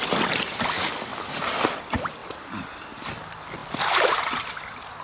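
Muddy water sloshing and splashing in a wet dig pit, in a few irregular bouts, the loudest about four seconds in.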